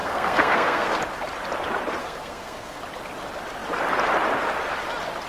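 River waves washing and lapping, the rush swelling and fading over a few seconds.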